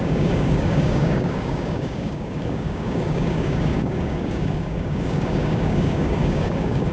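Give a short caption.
Steady road noise of a car cruising at motorway speed, heard from inside the cabin: tyre roar on the asphalt with wind noise and a low drone.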